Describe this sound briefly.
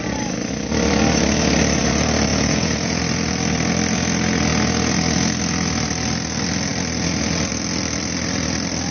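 Pneumatic jackleg rock drill hammering into a rock block in a drilling contest.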